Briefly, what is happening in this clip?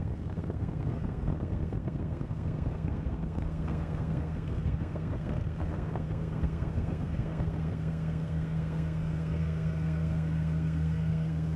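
Outboard motor on a small boat running steadily while under way, with wind noise on the microphone.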